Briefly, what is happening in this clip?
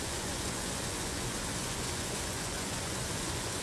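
Steady rushing of falling water: an even, unbroken hiss with no rises or pauses.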